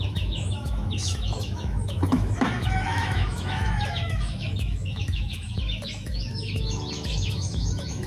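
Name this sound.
rooster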